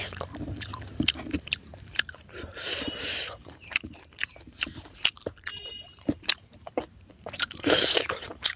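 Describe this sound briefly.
Close-up eating sounds: wet chewing and lip smacks, with fingers mixing rice and fried fish on a banana leaf. Many sharp clicks throughout.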